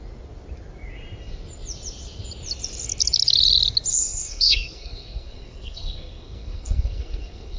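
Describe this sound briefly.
Birds chirping and singing in several separate bursts of quick high chirps, over a faint steady low background noise.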